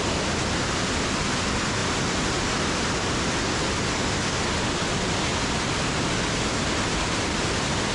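Fast whitewater river rushing through rapids just below: a steady, even rush of water with no breaks.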